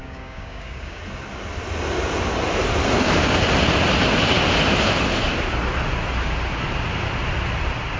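Shinkansen bullet train passing at high speed: a swelling rush of air and running noise that is loudest about three seconds in, then slowly fades.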